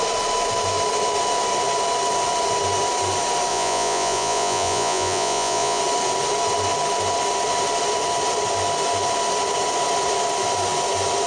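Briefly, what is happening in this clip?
Small handheld hair dryer running steadily, a whine riding on its rush of air, blowing hot air onto a smartphone's back panel to soften the adhesive for a battery replacement.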